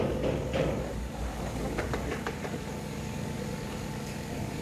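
Steady machine hum, like a running engine, with a few light knocks near the start and about two seconds in.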